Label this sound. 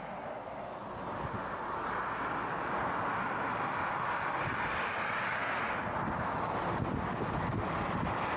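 traffic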